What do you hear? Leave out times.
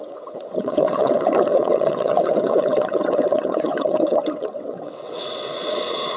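Scuba diver breathing through a regulator underwater.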